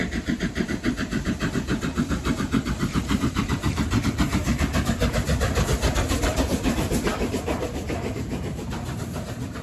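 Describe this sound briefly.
LMS Royal Scot class steam locomotive 46100, a three-cylinder 4-6-0, working hard as it approaches and passes.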